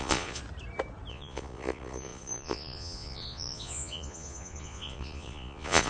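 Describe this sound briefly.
Hard plastic parts of a bird feeder clicking and knocking a few times as it is handled and refilled, with a few short bird chirps behind.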